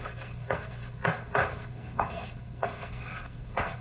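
Chalk writing on a blackboard: a faint run of short chalk taps and strokes, about seven in four seconds, irregularly spaced.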